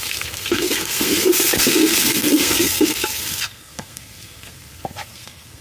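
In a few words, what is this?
frying onions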